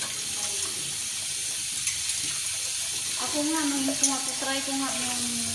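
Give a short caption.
A couple of knocks.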